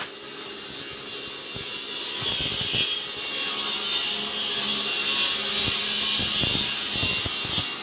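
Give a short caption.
Woodworking machinery in a timber moulding mill running with a steady high hiss like sawing.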